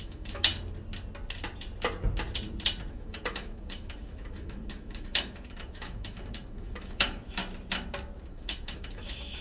Sint-Jans-Molenbeek, Belgium - Sonorous drainpipe with snow melting in it
This sound is produced by a large fixture halfway down a thick and leaky drainpipe on an old building. It snowed the day before this sound was heard, so perhaps it is produced by something melting slowly further up the pipe? The recording was made by placing the EDIROL R09 on a ledge part-way up the pipe. A very slight high-pitched/treble-heavy trasmitted static sound is coming from further up the street, where there was a broken intercom.